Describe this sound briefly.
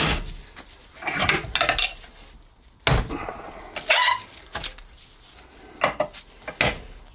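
Hammer striking a bronze steam-boiler clack valve clamped in a vise: runs of quick, ringing metal-on-metal blows with short pauses between them, as a seized part is knocked to free it.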